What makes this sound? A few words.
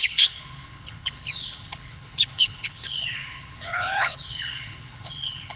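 animal calls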